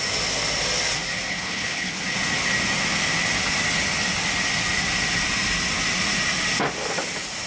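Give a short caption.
Sawmill band saw running and cutting a sheesham log lengthwise: a steady loud hiss of the blade through the wood with a high whine.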